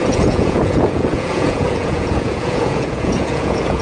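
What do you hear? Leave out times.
1948 Willys CJ2A Jeep's four-cylinder flathead engine running while driving on a dirt trail, with a steady whine and frequent rattling.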